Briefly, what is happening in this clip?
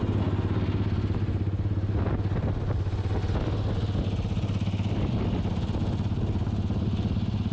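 Sierra Cars 700R buggy's engine idling steadily, a low even drone with no revving.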